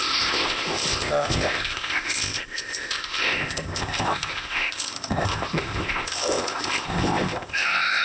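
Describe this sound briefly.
Indistinct voices over wind and water noise.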